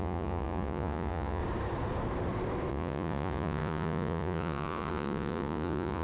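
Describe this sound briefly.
Racing go-kart engine running continuously at speed, its pitch shifting up and down as it goes, over steady rumble and road noise.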